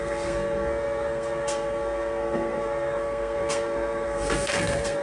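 Light metallic clicks and a short clatter of metal parts about four and a half seconds in as the cast standards of a model steam engine are set down onto its base, over a steady electrical hum.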